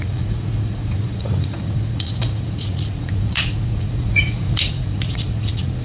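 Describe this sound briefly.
Small metal clicks and taps as a precision screwdriver bit is handled and pushed into the precision bit adapter of a ratcheting screwdriver.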